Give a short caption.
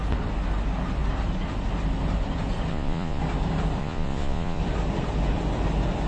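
WDM-3D diesel locomotives rumbling slowly past at close range, engines running, with water jets spraying against their sides.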